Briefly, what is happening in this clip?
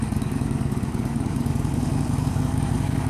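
Harley-Davidson Sportster Iron 883's air-cooled V-twin running as the bike moves off slowly on the clutch.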